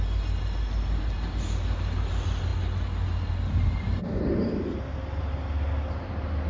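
Steady low rumble of an MBTA commuter train rolling past. About halfway through the sound cuts abruptly to a different, similar low rumble.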